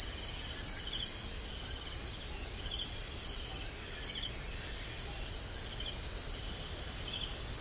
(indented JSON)
{
  "title": "Maweni Farm, Soni, nr Lushoto, Tanzania - evening, birds - inhabited landscape 3",
  "date": "2011-12-07 18:11:00",
  "latitude": "-4.86",
  "longitude": "38.38",
  "altitude": "1284",
  "timezone": "Africa/Dar_es_Salaam"
}